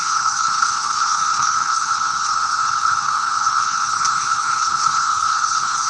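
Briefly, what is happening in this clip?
Chorus of 17-year periodical cicadas: a steady, unbroken drone of countless insects singing together, without rising or falling.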